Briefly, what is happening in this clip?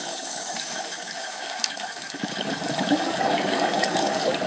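Underwater scuba breathing through a regulator: a short hiss on each inhale.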